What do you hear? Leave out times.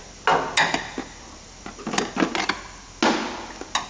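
Screwdrivers and a pick clicking, tapping and scraping at a bonnet gas strut's end fitting while the strut is fitted.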